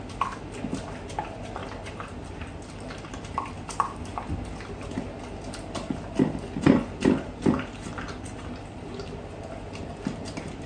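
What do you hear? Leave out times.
A saluki eating soft cake off a ceramic plate.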